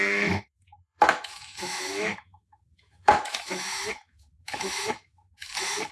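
Hand-pumped vacuum oil extractor being worked: a series of plunger strokes about a second apart, each a short airy squeak, with two sharp clacks of the handle. The pumping builds vacuum in the canister to draw the outboard's engine oil up through the dipstick tube.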